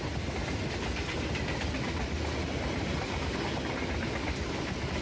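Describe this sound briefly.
CC201 diesel-electric locomotive's horn sounding.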